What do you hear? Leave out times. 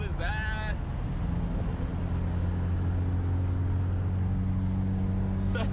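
Cabin sound of a 1979 Alfa Romeo Alfetta 2.0, its twin-cam four-cylinder engine running steadily at highway cruising speed with road noise. The engine note steps in pitch a few times as speed changes.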